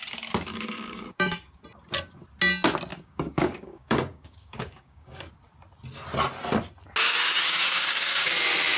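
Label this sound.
angle grinder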